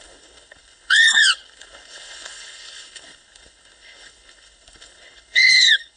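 Roe deer call blown twice, each a high squeak of about half a second that rises and falls in pitch, some four seconds apart. It imitates a roe doe's fiep to lure a roebuck in the rut.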